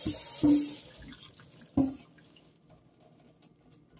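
Pasta being drained in a metal colander over a stainless steel sink: the rinsing water from the tap stops within the first half-second, and the colander knocks three times against the sink as it is shaken, each knock with a short metallic ring, followed by faint dripping.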